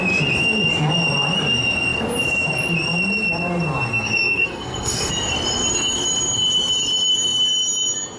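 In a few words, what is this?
train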